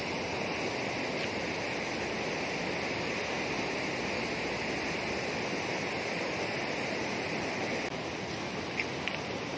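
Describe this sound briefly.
Steady rush of fast-flowing, churning water pouring out of a reservoir tank that is running high after rain.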